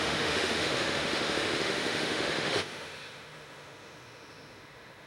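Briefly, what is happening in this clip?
John Deere farm-stock pulling tractor's diesel engine at full throttle under load, its pitch sinking steadily as the weight sled bogs it down.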